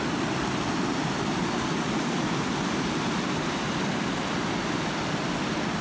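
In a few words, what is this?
waterfall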